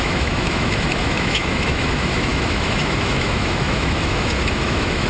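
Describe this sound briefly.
Steady background hiss with faint clicks of small steel parts and a hex key being handled.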